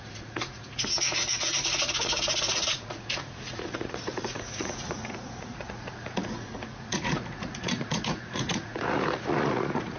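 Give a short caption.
Brass key blank in an impressioning handle being rocked and twisted in the keyway of a Master Lock No. 77 padlock: fast runs of small metal clicks and rattles in two long stretches, as the pins are made to mark the blank.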